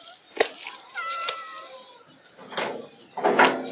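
Farm animals calling: a short high call about a second in, then a louder, longer call starting near the end, amid scattered light clicks.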